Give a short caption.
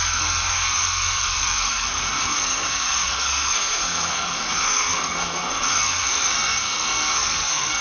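Angle grinder cutting into a metal light pole: a steady high-pitched whine over a grinding hiss that runs without a break.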